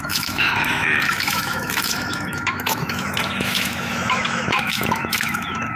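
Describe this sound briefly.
Milk squirting from a water buffalo's teats into a steel bucket during hand milking: irregular spurts and splashes throughout.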